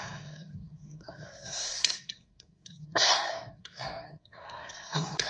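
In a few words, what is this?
breathing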